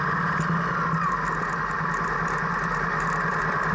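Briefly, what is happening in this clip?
A car driving, heard from inside the cabin: a steady drone of engine and road noise whose pitch drifts slowly as the speed changes.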